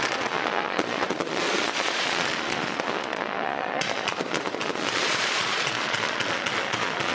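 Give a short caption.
Dense fireworks barrage: a continuous rattle of rapid bangs and crackling reports.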